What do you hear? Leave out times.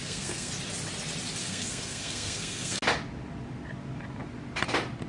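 Food frying in hot fat: a steady sizzle that starts suddenly, swells.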